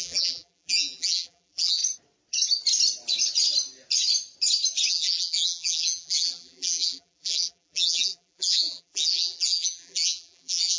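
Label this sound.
hanging parrot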